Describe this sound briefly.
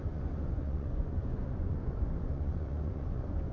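Steady low rumble aboard the Jumbo Ferry Ritsurin 2 under way, the ship's engines and the wind over the deck blending into one even noise.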